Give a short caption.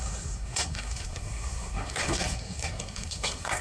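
Scattered, irregular knocks and clicks of people moving about a room.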